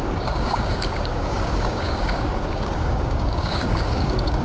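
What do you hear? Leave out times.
Steady rushing noise of wind and churning water below a dam's open spillway gates.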